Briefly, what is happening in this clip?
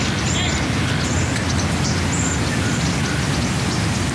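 Outdoor ambience: many small birds chirping over a steady rushing background noise.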